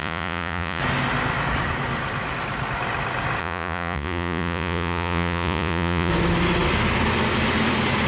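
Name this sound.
diesel engine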